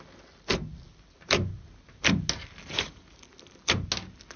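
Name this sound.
slime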